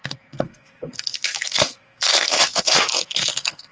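Hockey card pack and cards being handled: a few light clicks, then two spells of crinkling and tearing, the second longer, typical of a foil pack wrapper being torn open and the cards slid out.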